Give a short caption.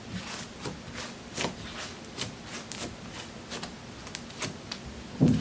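Hands kneading, pressing and stretching glossy black and metallic gray slime, giving a rapid string of small sticky clicks and crackles.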